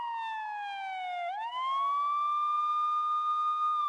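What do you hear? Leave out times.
A loud siren wailing in a repeating cycle.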